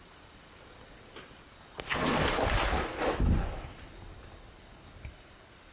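In a near-silent room, a sharp click about two seconds in, followed by about two seconds of rustling and scraping that ends in a dull thump, then quiet room tone again.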